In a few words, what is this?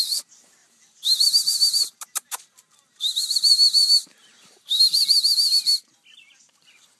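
whistling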